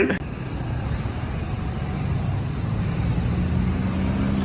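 Steady low rumble of city road traffic, with a faint steady engine hum, starting after a brief snatch of a man's voice at the very beginning.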